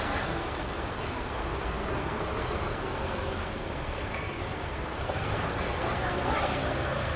Rue de La Jonquiere, Paris - Le Voltigeur Cafe
Sitting outside the cafe, DR40 resting on an ash tray, with the on-board mics capturing the bustle of people passing.
Paris, France, 22 May 2019